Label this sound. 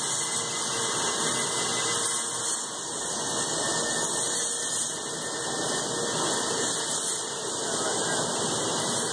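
plasma cutter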